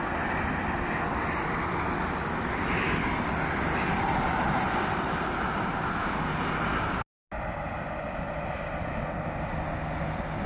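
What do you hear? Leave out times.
Steady traffic noise from cars and lorries driving along an expressway, a mix of tyre and engine sound.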